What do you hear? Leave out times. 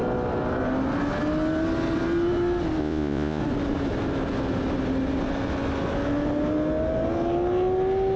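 Sport motorcycle engine heard from an onboard camera at track speed, its pitch climbing under acceleration and falling away through corners.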